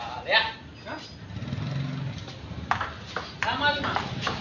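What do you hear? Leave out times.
Table tennis rallies: the ball clicking sharply off paddles and the table in quick runs of hits, with people talking nearby.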